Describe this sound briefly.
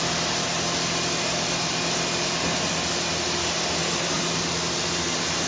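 D&S Quicksilver touch-free car wash gantry running: a steady loud hiss of high-pressure water spray over a low hum of pump motors.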